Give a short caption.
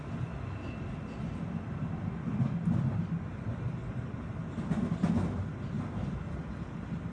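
Inside a London Underground Jubilee line 1996 Tube Stock train running at speed: a steady low rumble of wheels on rail.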